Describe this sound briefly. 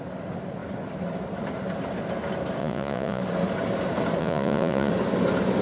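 OKz32 steam tank locomotive hauling a train of old passenger coaches.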